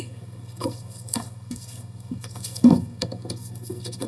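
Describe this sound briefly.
Disassembly of an antique cast-aluminium electric drill: a screwdriver and small metal parts clicking, scraping and tapping on a towel.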